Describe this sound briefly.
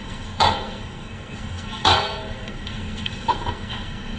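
Lumps of dough dropped into a stainless steel bowl.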